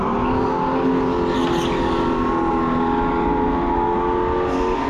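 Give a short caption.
Electric go-kart at racing speed, heard from the driver's helmet: the motor's whine rises and falls with speed through the corners over wind rumble on the microphone, and the tires squeal briefly a few times.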